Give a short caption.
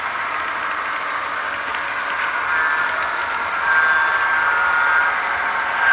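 Model trains running, heard from a camera riding on one of them.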